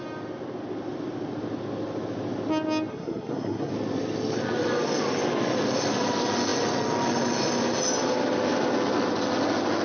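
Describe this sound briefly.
A grain train hauled by three Clyde-EMD diesel-electric locomotives.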